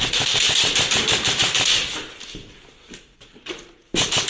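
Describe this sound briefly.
Electric airsoft rifle (Ares Amoeba 009 AEG with a high-torque motor and 18:1 gears) firing on full auto.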